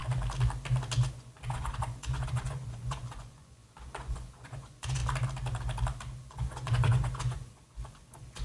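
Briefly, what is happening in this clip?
Typing on a computer keyboard: runs of keystrokes in uneven bursts with short pauses between them.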